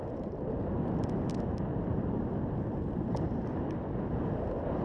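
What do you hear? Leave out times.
Wind rushing over the camera microphone in paraglider flight.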